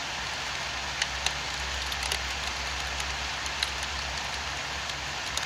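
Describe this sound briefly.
Steady rain hissing.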